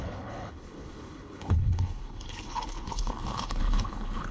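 A sharp knock a little under two seconds in, then water poured from a kettle into a ceramic mug, a steady pouring that rises in pitch as the mug fills.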